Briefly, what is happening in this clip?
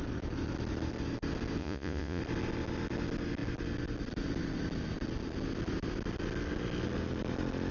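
Honda RC51's 90-degree V-twin engine under way, heard from the rider's seat with wind rush on the microphone.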